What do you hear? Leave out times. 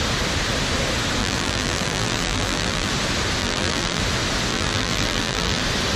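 Great Falls of the Passaic River: a large waterfall rushing steadily, heard from close by as an even noise with no breaks.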